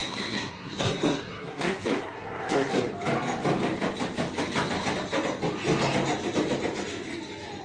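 Close, irregular rubbing and scraping noises right at the phone's microphone, typical of the phone being handled and brushing against clothing.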